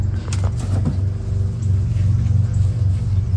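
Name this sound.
engine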